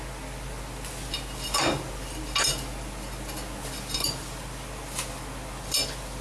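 A young crow moving about in its wire-mesh cage, making a handful of short metallic clinks and rattles spread a second or so apart. The sharpest come about two seconds in and near the end.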